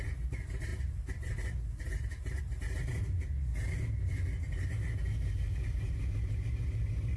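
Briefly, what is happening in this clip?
1968 Ford F-250's big-block V8 running cold with no choke, heard from inside the cab. It runs steadily for a stretch.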